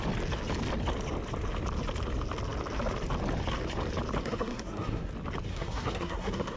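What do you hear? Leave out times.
Wind buffeting the camera's microphone over the tyre noise and chain and frame rattle of a Whyte E180RS electric mountain bike riding fast down a rough dirt singletrack.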